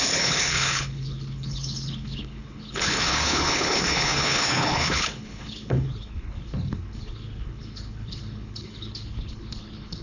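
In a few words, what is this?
drill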